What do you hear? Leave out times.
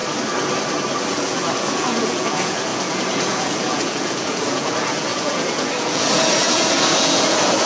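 Steady outdoor theme-park background din with indistinct distant voices.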